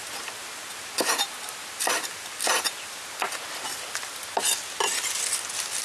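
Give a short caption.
Cleaver chopping chillies, garlic and herbs on a wooden table: irregular sharp knocks.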